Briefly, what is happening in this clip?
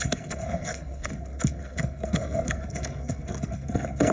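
Hoofbeats of a young horse trotting and cantering loose on a dirt pen, a soft uneven patter with a few sharper knocks.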